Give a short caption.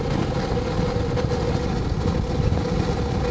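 Steady drone of a car on the move: low engine and road rumble with a constant hum over it.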